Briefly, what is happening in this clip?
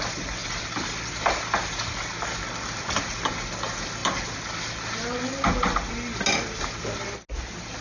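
Pork belly and vegetables sizzling in a frying pan while being stirred, with the utensil knocking and scraping against the pan several times.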